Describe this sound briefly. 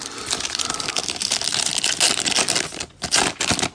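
Wrapper of a 1990–91 NBA Hoops basketball card pack being torn open and crinkled by hand.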